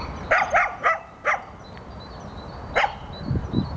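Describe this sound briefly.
A dog barking.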